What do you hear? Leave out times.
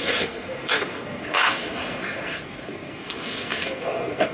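A marker pen handled on paper: a few sharp taps, with soft scratchy rubbing between them.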